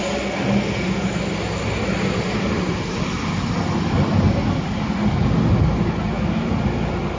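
Street traffic: a motor vehicle's engine running close by with a steady low hum, and a short hiss near the end.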